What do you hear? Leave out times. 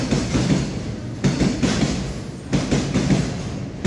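Wheels of a freight train's loaded oil tank wagons clattering over rail joints as the wagons roll past.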